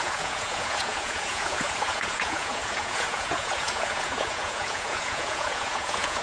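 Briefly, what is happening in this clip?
Steady rush of running water, like a stream.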